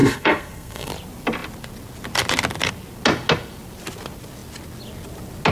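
A deck of playing cards being handled in the hands: scattered sharp flicks and taps, with a short rustle at the very start.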